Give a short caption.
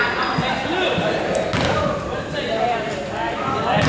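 Basketball game on a hardwood gym court: a ball dribbling, sneakers squeaking and players' voices echoing in the hall.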